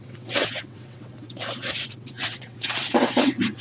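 Satin drawstring pouch rustling as it is handled: a series of soft swishes, sparse at first and closer together in the second half.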